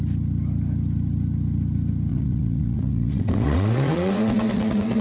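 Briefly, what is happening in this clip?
Dodge Neon four-cylinder engine idling steadily.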